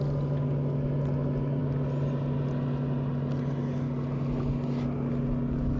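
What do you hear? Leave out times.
Boat motor running steadily, a constant hum at one unchanging pitch.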